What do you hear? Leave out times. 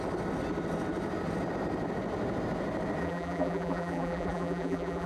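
Helicopter engine and rotor running steadily on the ground, heard from inside the cabin as a loud, even drone.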